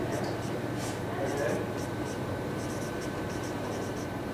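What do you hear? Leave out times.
Marker pen writing on a whiteboard: a run of faint, short strokes as a line of maths is written out.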